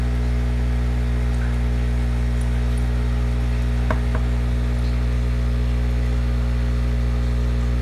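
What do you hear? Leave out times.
Steady low electrical hum, with a couple of faint clicks.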